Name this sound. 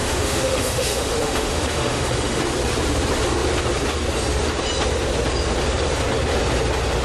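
steam train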